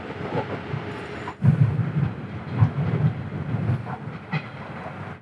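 KiHa 110-series diesel railcar pulling away from a station: its diesel engine working under load, with a few sharp knocks from the wheels over rail joints, fading a little before the end.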